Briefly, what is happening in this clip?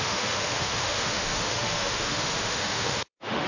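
Small mountain-stream waterfalls pouring over rock: a steady rush of water.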